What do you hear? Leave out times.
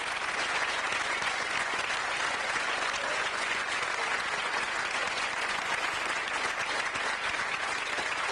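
Theatre audience applauding.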